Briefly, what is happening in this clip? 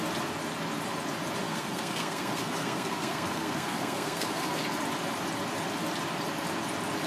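Water running steadily from a spray-head faucet into a stainless steel sink, splashing over a fish fillet and knife being rinsed under it by hand.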